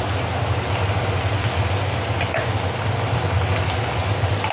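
Chopped vegetables frying in oil in an iron kadhai, a steady sizzle, with a low hum underneath. A couple of light clicks come about halfway through and near the end.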